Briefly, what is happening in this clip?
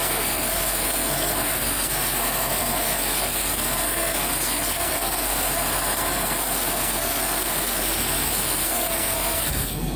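Shower running.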